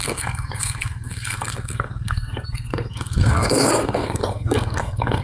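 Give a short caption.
Close-miked eating by hand: wet chewing and mouth smacks, with fingers squishing and mixing soft food such as poori, idli and vada masala on a plate, in a run of short clicks and smacks with louder bites now and then.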